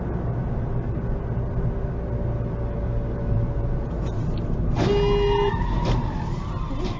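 Car driving in traffic with steady road and engine noise, then a car horn sounds once, a single honk of under a second, about four and a half seconds in, as a car cuts across in front.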